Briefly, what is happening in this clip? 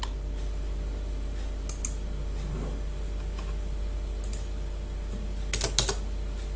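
A few scattered computer keyboard and mouse clicks.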